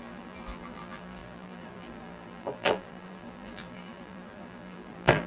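Short, sharp clicks and knocks of kitchen items being handled: two close together about two and a half seconds in and a louder one near the end, over a steady low hum.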